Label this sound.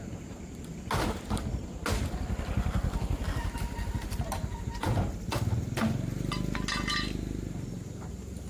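impacts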